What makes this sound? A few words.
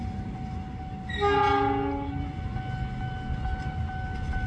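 locomotive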